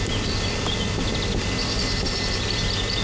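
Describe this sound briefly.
Small birds chirping on and off over a steady low hum.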